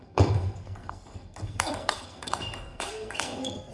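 Table tennis rally: the plastic ball clicking sharply off bats and table in a quick series of hits, starting about half a second in, some hits ringing briefly.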